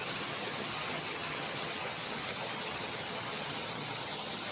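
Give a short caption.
Small creek waterfall: water pouring steadily over a low drop and rushing through a brush-choked channel.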